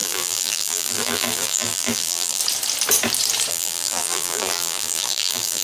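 Chicken pan-frying in oil, a steady sizzle, with irregular sharp taps of a knife cutting through cooked chicken onto a wooden cutting board.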